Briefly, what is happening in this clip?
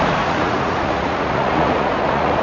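Steady traffic noise from an elevated highway: the tyres and engines of passing cars.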